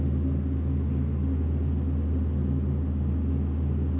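A machine running steadily: a low, even hum with a few steady tones and a hiss over it.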